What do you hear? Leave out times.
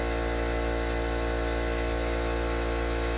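Harbor Freight McGraw 8-gallon 1.5 HP oil-free air compressor running steadily, its motor and pump filling the tank with a constant drone.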